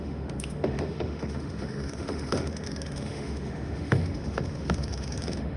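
Scattered light taps and small water splashes in a plastic tub as a battery-powered robotic toy fish flicks its tail in the water. There are about eight irregular clicks, the loudest about three and a half seconds in.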